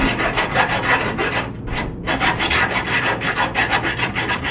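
Half-round metal file rasping back and forth inside a rusted leaf-spring bushing hole, scraping out corrosion left after the old bushing sleeve came out. Quick strokes, several a second, with a short pause about two seconds in.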